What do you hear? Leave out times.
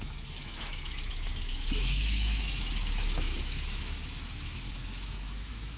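Street traffic rumble.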